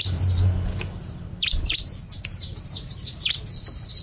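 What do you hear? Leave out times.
Bar-winged prinia (ciblek) calling: rapid runs of sharp, high chirps, each a quick downward flick, in phrases broken by short pauses.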